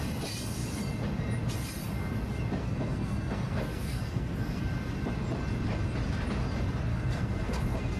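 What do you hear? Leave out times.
Intermodal freight cars of a BNSF stack train rolling past at close range: a steady low rumble of steel wheels on rail with clickety-clack. Faint steady high squeal tones from the wheels run underneath.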